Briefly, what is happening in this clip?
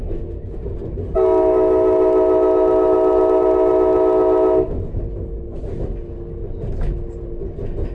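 Alstom Coradia iLint hydrogen train's multi-chime air horn, sounding like a K5LA, heard from inside the passenger car: three blasts, long, short, long. Between the blasts the train runs with a low steady rumble and some clickety-clack of the rails.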